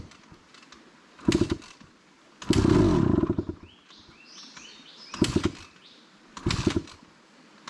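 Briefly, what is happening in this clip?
Dirt bike engine being restarted after taking in creek water and having the water cleared through the spark-plug hole.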